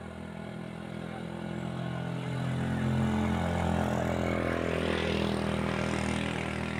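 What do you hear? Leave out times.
An engine passing by.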